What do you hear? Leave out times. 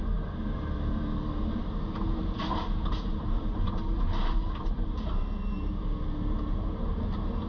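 Excavator's diesel engine running steadily.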